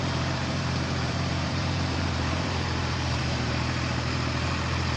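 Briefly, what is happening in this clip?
1983 Ford 2810 tractor's three-cylinder diesel engine running as the tractor backs out and drives off.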